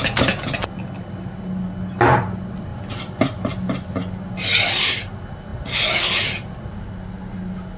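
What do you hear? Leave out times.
Wire whisk mixing flour and cake batter in a wooden bowl.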